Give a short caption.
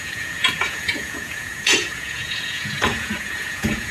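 Kitchen handling noises.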